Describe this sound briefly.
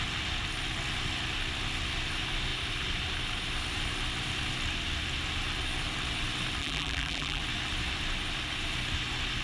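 Motorcycle engine running at a steady cruise, its pitch holding nearly constant, under a loud, even rush of noise.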